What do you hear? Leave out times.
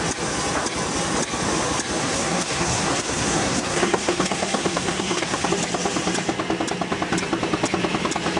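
Steam traction engine running and driving a sawmill through a long flat belt: rapid, even exhaust chuffs, with a steady high hiss through about the first two-thirds.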